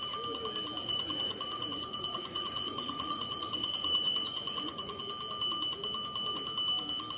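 Railway station train-approach warning bell ringing continuously, a rapid, even ringing that signals a train is about to arrive or pass through.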